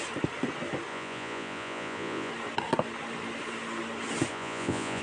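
Packaging being handled: a cardboard box and a plastic-wrapped zippered skate bag rustle, with a few light knocks, over a steady background hum.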